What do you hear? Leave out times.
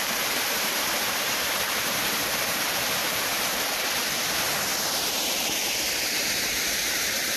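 Steady rush of water over a rocky stream bed.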